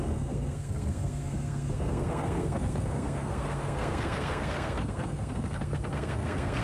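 Wind buffeting the phone's microphone on a motorboat running at speed, over the steady drone of its outboard engine and the rush of the wake.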